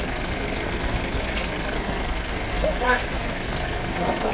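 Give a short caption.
Heavy truck diesel engine idling steadily.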